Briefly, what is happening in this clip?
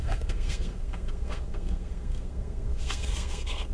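Thin Bible pages turned by hand: papery flicks and rustles.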